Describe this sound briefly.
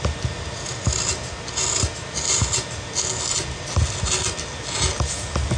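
Hand carving gouge cutting into wood: short, irregular slicing and scraping cuts with small clicks of the tool.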